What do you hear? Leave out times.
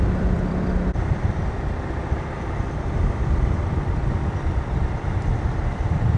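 Mercedes-AMG C63 Estate's twin-turbo V8 running hard.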